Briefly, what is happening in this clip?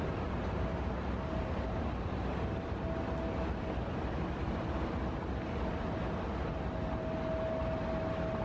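Three DF4B diesel-electric locomotives running together in triple traction: a deep, steady engine rumble with a constant high whine over it.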